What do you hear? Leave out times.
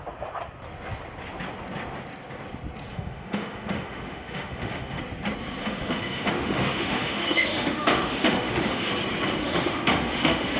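Ichibata Electric Railway 3000 series electric train running.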